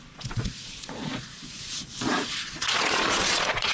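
Hands pressing a sheet of poster board down onto adhesive-backed wrapping paper, with faint paper rustling. About three seconds in, a louder rustle of paper as the large sheet is lifted and turned over.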